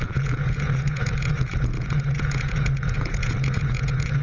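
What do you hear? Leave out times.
Steady wind and road noise on a camera mounted on a racing bicycle riding at speed, a constant low hum and rushing with no break.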